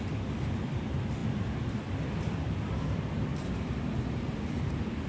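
Road traffic noise on a city street: a steady low rumble of cars driving past.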